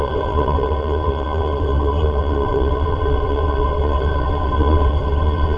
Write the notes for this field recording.
departure, train sounds recorded with contact mic